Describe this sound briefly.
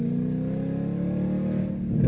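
BMW E39 540i's 4.4-litre V8 running with no exhaust past the primary catalytic converters, heard from inside the cabin.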